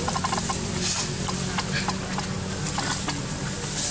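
Scattered light clicks and rustles, irregular and a little denser near the end, from a baby macaque moving on dry dirt and leaves, over a steady low hum.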